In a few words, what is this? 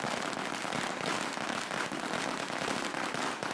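firecrackers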